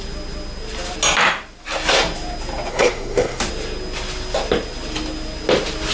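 Kitchenware being handled on a counter: scattered clinks and knocks of plastic containers and cutlery, with a louder clatter about one and a half seconds in.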